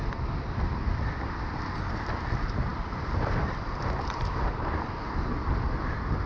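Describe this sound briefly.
Steady riding noise from a mountain bike on a city road: wind rumbling on the handlebar camera's microphone and tyre noise, with car traffic going by.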